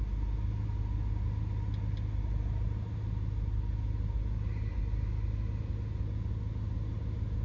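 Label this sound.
car engine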